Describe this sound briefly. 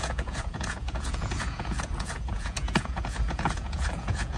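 Phillips screwdriver backing screws out of the metal housing of a car radio head unit: irregular small clicks and scrapes of the bit turning and the loosened screws, over a low rumble.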